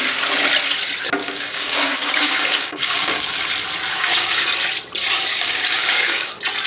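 Water pouring from a glass measuring pitcher into a stockpot, splashing steadily onto chicken carcasses and chopped vegetables, with a few short breaks in the flow.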